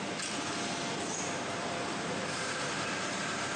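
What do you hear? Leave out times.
Automated production-line machinery running: a steady mechanical din with a few faint steady tones and several short hisses of air, like pneumatic valves venting.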